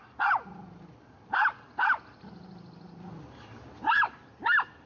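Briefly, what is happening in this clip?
Small curly-coated dog barking in sharp pairs, about ten barks with short pauses between the pairs, and a low growl in the gaps: agitated barking at live crawfish in her pool.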